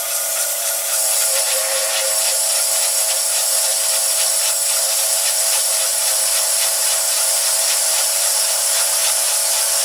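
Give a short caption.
Vintage Karger metal lathe taking a facing cut across a steel blank with a cheap carbide insert: a steady whine from the motor and gears under a harsh scraping cutting noise.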